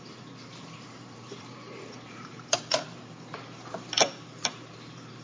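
About five sharp clicks and knocks of hard objects being handled and set down around an espresso machine, bunched together in the middle, over a faint steady hum.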